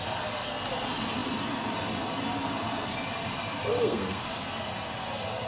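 Steady background hum across the room, with a short "ooh" from a child's voice about three and a half seconds in.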